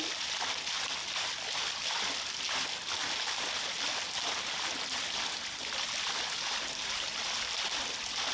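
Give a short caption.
Wooden overshot waterwheel turning under a stream of water: water pouring onto the paddles and splashing steadily into the pond below, a continuous bright rush of falling water.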